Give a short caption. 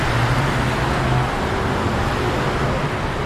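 Street traffic on a wet road.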